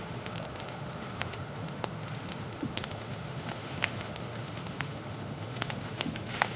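Forest ground fire burning through dry leaf litter, crackling with scattered sharp pops over a steady hiss; the loudest pop comes near the end.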